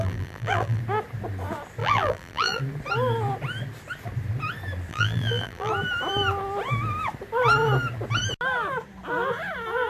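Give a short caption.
A litter of newborn puppies squeaking and whimpering, many short high cries rising and falling and overlapping one another.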